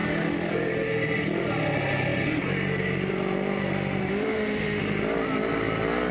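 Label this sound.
buggy engine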